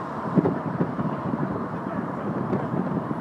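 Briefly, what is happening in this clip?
Steady road and traffic noise from a car driving along a busy city street, with a few small knocks.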